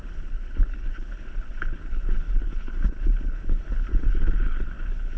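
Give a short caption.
Mountain bike descending a dirt singletrack at speed: wind buffeting the microphone with a steady low rumble and rushing noise, and an occasional sharp knock as the bike hits bumps.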